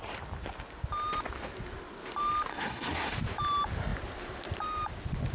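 Paragliding variometer beeping: five short, fairly high beeps about a second and a bit apart, their pitch shifting slightly from beep to beep. A short rush of wind noise comes about halfway through.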